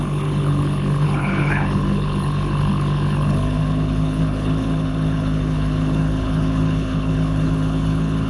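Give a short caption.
A small motorboat's engine running steadily at constant throttle.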